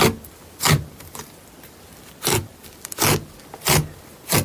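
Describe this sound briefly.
Thick white fluffy slime being poked and squeezed by fingers.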